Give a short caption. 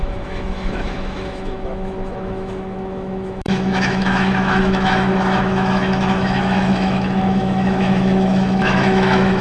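Steady industrial machinery drone: a low hum with overtones over a wash of mechanical noise.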